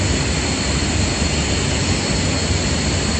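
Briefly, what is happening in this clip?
Steady rushing of a river, an even unbroken noise.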